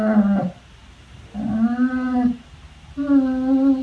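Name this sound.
dog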